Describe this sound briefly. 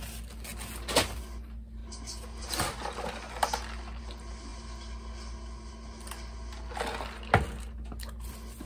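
Irregular light clicks and taps, a few louder knocks among them, over a steady low hum.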